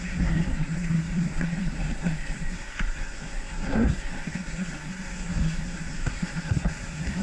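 Handling noise from unhooking a small bluegill held in the hands: scattered clicks and knocks over a steady low rumble, with one louder rustle about three and a half seconds in.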